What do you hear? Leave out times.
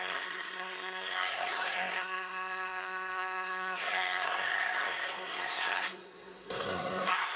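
Electric power tool motor running steadily on wood.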